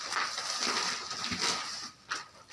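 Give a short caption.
Plastic wrapping rustling and crinkling as parcels are handled in a cardboard box.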